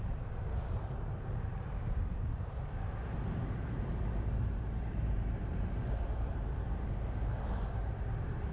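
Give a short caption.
Diesel engine of a MAN Lion's City GL articulated city bus running, heard from outside, its low note growing stronger and shifting several times.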